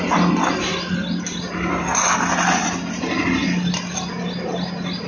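Serrated knife scraping around the inside of a small stainless steel cup to loosen steamed dhokla, with light metallic clicks and scrapes over a steady low hum.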